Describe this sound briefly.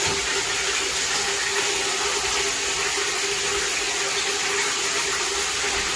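Bathroom sink tap running steadily into the basin while someone washes at it.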